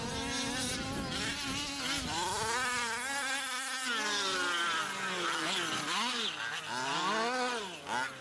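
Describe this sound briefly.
Several large-scale gas-powered RC cars with two-stroke engines, revving up and easing off again and again, their buzzing pitches overlapping as they race.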